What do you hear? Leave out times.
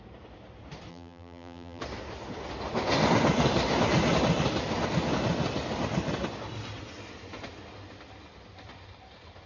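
JR Shikoku 2700 series diesel limited express passing close by, its engines and wheels on the rails.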